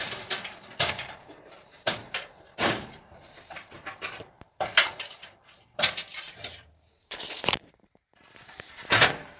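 Sheet-metal clanks, scrapes and clicks as a Samsung electric dryer's heating element housing is handled and its wire connectors worked at the terminals, part of replacing a shorted heating element. The knocks and rattles come irregularly, with the loudest about eight and a half seconds in.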